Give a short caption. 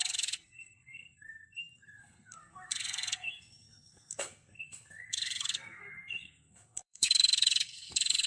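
Female prenjak calling in its chattering 'ngetir' trill.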